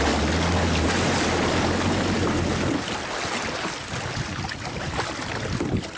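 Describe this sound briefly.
Jet ski engine running with wind buffeting the microphone.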